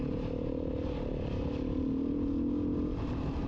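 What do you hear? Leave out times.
A vehicle engine running steadily, its pitch drifting slightly up and down, with a steady rushing noise over it.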